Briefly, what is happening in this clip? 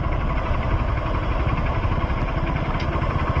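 Motorcycle engine running at low riding speed, with wind rushing over the helmet-mounted microphone; the engine note rises a little now and then as the throttle opens.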